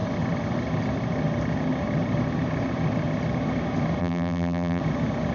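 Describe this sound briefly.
Steady mechanical hum with a few constant tones over a low noise bed, unchanging throughout.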